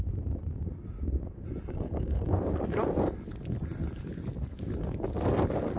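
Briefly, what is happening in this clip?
Wind buffeting a handheld phone microphone outdoors, with footsteps and rustling through dry stubble. The noise swells and dips unevenly throughout.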